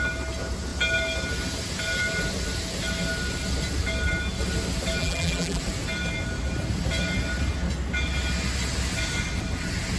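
A steam locomotive's bell ringing over and over, a strike every half second to a second, as a small geared steam locomotive moves off, over the steady low rumble of the engine running on the rails.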